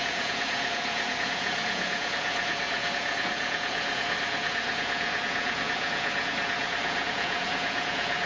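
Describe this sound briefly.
Vertical band sawmill running and cutting lengthwise through a teak log: a steady machine noise with a held tone over dense noise.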